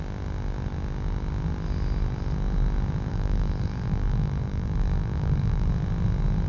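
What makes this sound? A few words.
electrical hum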